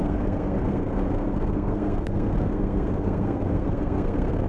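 Motorcycle engine droning steadily at cruising speed, with wind rushing over the microphone.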